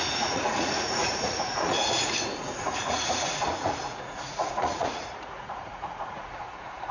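Class 323 electric multiple unit pulling away round a curve, its wheels squealing high over the rumble and clatter of the running gear. The squeal and clatter stop about four and a half seconds in, and the train fades as it moves off.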